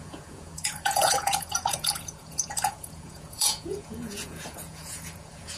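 Paintbrush sloshed in a stainless steel pot of rinse water: a quick run of small splashes and drips over about two seconds, then a single sharp tap about three and a half seconds in.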